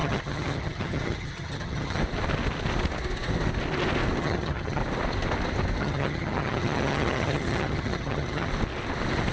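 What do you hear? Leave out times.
Great Coasters International wooden roller coaster train running over its wooden track at speed, with a steady rattling rumble from the wheels. Heavy wind buffets the microphone throughout.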